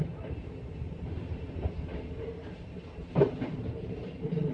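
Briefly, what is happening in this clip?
Hankyu Railway electric train rolling slowly over pointwork, with a steady low hum from the running train.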